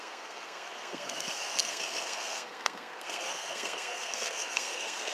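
Electric drive motor and gearbox of a New Bright 1:6 scale RC Hummer H2 crawler whining at a steady pitch in two stretches as the truck crawls over sticks and rocks. A few sharp clicks come along with it, and the whine cuts off suddenly near the end.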